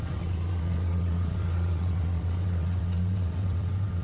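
Steady engine drone of a side-by-side UTV driving slowly through tall grass and brush, heard from the driver's seat; low and even throughout, with no change in pitch.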